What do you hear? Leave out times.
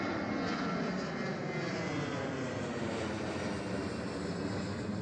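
Twin-engine jet airliner climbing out overhead just after takeoff.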